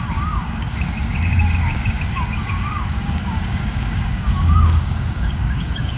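Several birds calling: short rising-and-falling whistled notes and quick downward chirps, with a fast trill starting about half a second in, over a low rumble.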